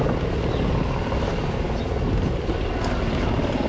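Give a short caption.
An aircraft, most likely a helicopter, passing overhead.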